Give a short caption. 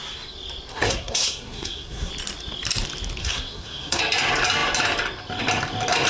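Stainless steel lid set onto a milk-can still pot and its rim clamps fastened.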